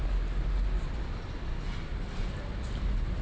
Sec., Beitou Rd., Beitou Dist. - Along the track below the walk
Along the track below the walk, traffic sound
Beitou District, Taipei City, Taiwan, 16 January 2017